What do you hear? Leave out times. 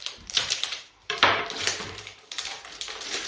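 Knife cutting a block of kaşar cheese on a cutting board: a run of irregular taps and clicks as the blade meets the board.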